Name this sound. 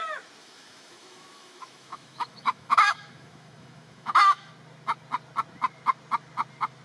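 chicken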